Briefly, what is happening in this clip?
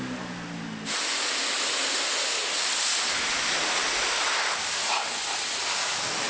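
A car engine running, its pitch rising and falling.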